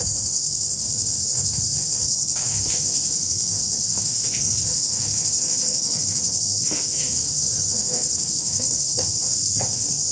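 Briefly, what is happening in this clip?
Steady high-pitched chorus of insects, with the quick wet clicks of cats lapping and chewing soup from a ceramic bowl close by.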